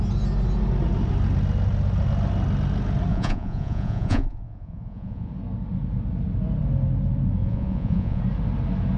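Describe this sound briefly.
Deutz-Fahr tractor engine running steadily, heard from the cab.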